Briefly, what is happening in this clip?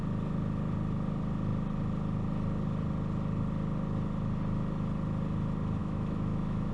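Miele Supertronic W5000 front-loading washing machine spinning its drum at 1600 rpm: a steady motor hum with a constant higher whine, holding at top spin speed.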